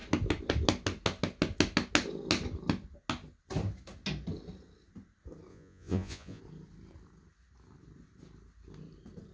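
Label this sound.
cat patting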